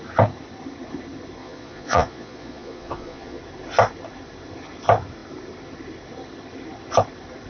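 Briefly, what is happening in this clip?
Chinese cleaver slicing through winter melon and knocking on a wooden chopping board.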